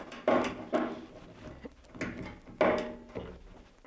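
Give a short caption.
Large screwdriver forced against a rusted cam-lock fastener on a tractor's sheet-metal cowl.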